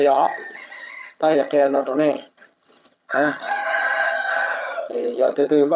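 Rooster crowing. The longest, hoarsest crow starts about halfway through and lasts nearly two seconds, with shorter calls before it.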